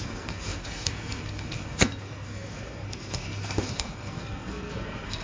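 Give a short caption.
Rustling and scuffing of a nylon pop-up play tunnel as small dogs scramble through it.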